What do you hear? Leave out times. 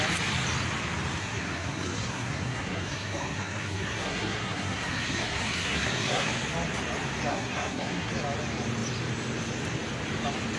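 Loud, steady outdoor noise, like road traffic, with indistinct voices of people talking.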